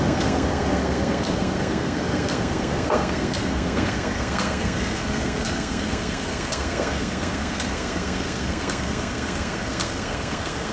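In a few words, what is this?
film camera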